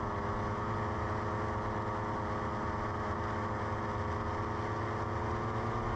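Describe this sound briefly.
Paramotor trike's engine and propeller running steadily in flight: a loud, even drone with only slight shifts in pitch.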